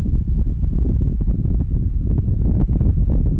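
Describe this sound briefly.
Wind buffeting the microphone: a loud, unsteady low rumble.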